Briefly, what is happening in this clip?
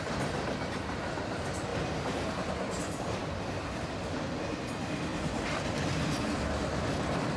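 Norfolk Southern mixed freight train's cars rolling past: a steady, loud rumble of steel wheels on rail with clickety-clack over the rail joints.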